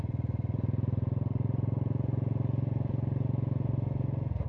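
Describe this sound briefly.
Motorcycle engine running steadily while riding, with a steady pulsing note.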